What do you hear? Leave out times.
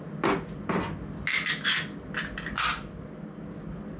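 YC Onion camera quick-release plates and clamps clicking and clacking as they are handled and snapped together: irregular sharp clicks and knocks.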